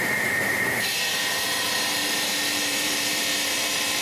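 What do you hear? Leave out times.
Diamond circular saw blades of an automatic stone profiling machine cutting stone under water spray: a loud, steady grinding whine with a high sustained tone over the motor's run.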